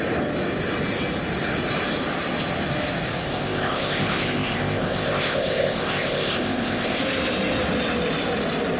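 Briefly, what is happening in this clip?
Air France Boeing 777's GE90 turbofan engines growling as the jet passes low on final approach.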